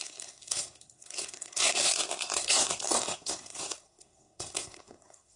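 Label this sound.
foil wrapper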